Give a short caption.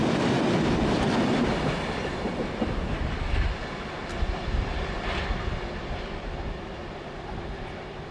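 Freight train of hopper wagons passing close by at speed. The noise builds as it approaches, is loudest while the front passes.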